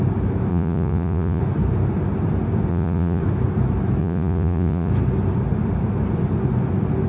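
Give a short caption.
Cabin noise of an Embraer E190 in flight: the steady drone of its turbofan engines and rushing air, deep and even, with a couple of constant hums underneath.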